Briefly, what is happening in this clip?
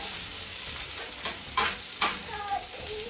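Food sizzling as it fries in hot oil, with a few sharp knocks of a stirring utensil against the pot.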